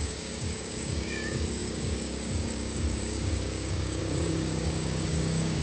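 Strong wind gusting through swaying bamboo, with gusts buffeting the microphone. A steady low hum runs underneath, and a brief faint high chirp comes about a second in.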